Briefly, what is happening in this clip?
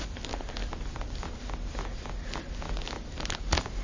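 Hands massaging the back of a person's neck, fingers rubbing and scraping against hair, skin and the table's headrest in many short, irregular rustling strokes.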